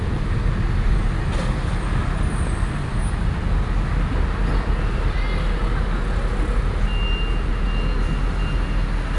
Minquan St., Ruifang Dist., New Taipei City - Small park
In a small park plaza
Sony PCM D50+ Soundman OKM II
Ruifang District, New Taipei City, Taiwan, 5 June